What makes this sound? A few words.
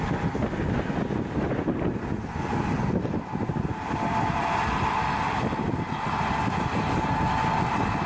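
train horn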